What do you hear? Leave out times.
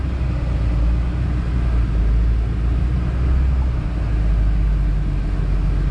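Infiniti G35's 3.5-litre V6 with an aftermarket Motordyne exhaust, heard from inside the cabin while driving slowly. It makes a steady deep rumble that rises and falls a little but never sharply revs.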